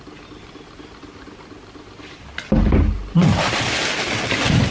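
Trainer box and its packaging being handled: a sharp knock about two and a half seconds in, then about a second and a half of rustling paper packaging.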